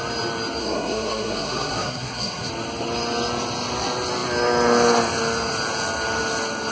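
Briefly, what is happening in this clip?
Zagi 98 cm flying wing's motor and propeller droning in flight, its pitch shifting with the throttle.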